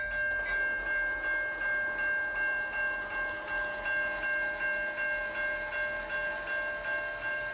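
Railroad crossing warning bell ringing steadily, about two and a half strikes a second, while the crossing signals are active.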